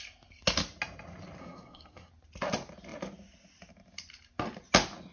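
Die-cast metal toy cars being set down on a hard tabletop and knocked against one another: several sharp clacks at uneven intervals, the loudest about four and a half seconds in.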